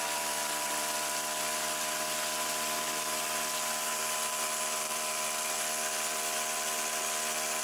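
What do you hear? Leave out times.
Tohatsu 5 hp outboard motor running at high throttle under load.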